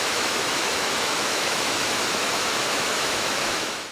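Waterfall pouring down a rock face: a steady, loud rush of falling water that fades out quickly near the end.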